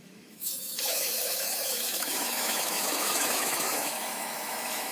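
Shimizu PS135 shallow-well water pump kicking in about half a second in and running, with water gushing steadily from its outlet pipe and splashing into a tub. The pump is cutting back in under its automatic pressure switch.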